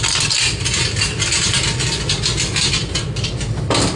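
Rapid, irregular metallic clicking and rattling as spring toggle bolts are threaded through a perforated steel microwave mounting plate, the bolts and toggle wings knocking against the plate.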